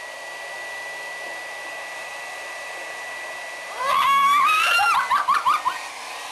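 Handheld hair dryer running with a steady airy rush and a thin high whine. About three and a half seconds in, a loud drawn-out scream cuts over it and breaks into short choppy bursts; the dryer winds down near the end.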